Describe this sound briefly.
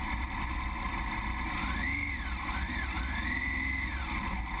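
Sportbike engine winding down as the bike rolls off and slows.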